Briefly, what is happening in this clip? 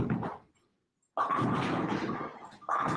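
Bowling balls thudding down onto a wooden lane.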